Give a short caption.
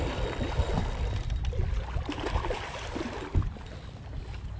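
A hooked black drum thrashing and splashing at the water's surface.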